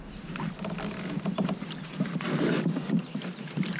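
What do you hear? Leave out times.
A hooked fish splashing at the surface beside a kayak as it is netted, with scattered knocks and rattles of tackle against the hull.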